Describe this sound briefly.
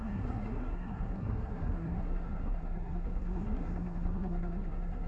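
Caterpillar 953C track loader's diesel engine running under load, its revs rising and falling as it works. The loader has a broken muffler.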